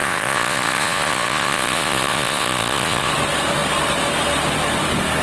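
Large truck passing close by, its engine running with a steady hum under a continuous rush of road noise.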